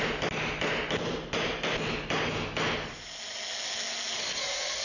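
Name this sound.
hammer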